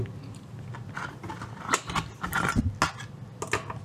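Irregular mechanical clicks and knocks from a Philips AG 1025 record changer being handled, with its record lifted off the platter.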